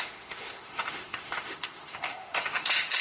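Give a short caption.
Steel floor jack rolled across a concrete floor and positioned under the car.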